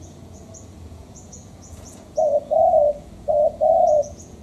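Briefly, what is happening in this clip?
Spotted dove cooing.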